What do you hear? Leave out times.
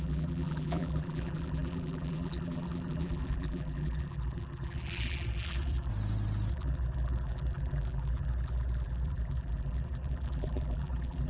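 1968 Chevrolet C60 grain truck's engine running steadily.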